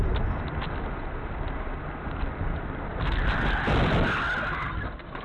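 Inside a car: steady road and engine rumble. About three and a half seconds in comes a loud skid of tyres lasting a second or two, then a few sharp clicks near the end.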